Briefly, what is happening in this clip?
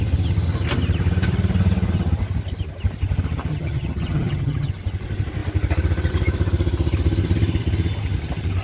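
Quad bike (ATV) engines idling and running steadily, with a few sharp clicks.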